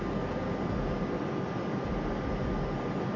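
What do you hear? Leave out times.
Steady cockpit noise of an Airbus A320 in flight on approach: a constant rush of airflow and air conditioning, with a thin steady high tone running through it.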